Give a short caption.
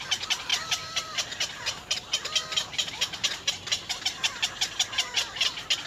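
Birds calling: many short chirps over a fast, continuous ticking chatter.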